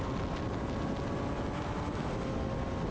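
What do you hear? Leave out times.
Motorcycle riding sound dominated by heavy wind rush on the microphone, with the Kawasaki ZX-10R's inline-four engine note underneath rising slowly in pitch several times.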